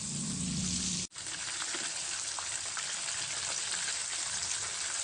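Breaded chicken pieces frying in hot oil in a pan: a steady sizzle with scattered small crackles and pops, briefly cut off about a second in.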